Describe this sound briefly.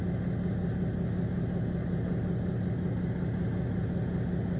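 Cummins diesel engine of a Kenworth truck idling steadily.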